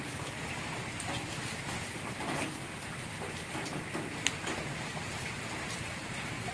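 Steady hiss of falling rain, with a few faint small clicks and one sharper click about four and a half seconds in.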